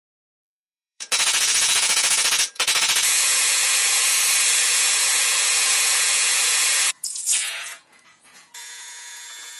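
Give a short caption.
Automatic chain-making machine running, a loud, rapid mechanical clatter that cuts abruptly between sections.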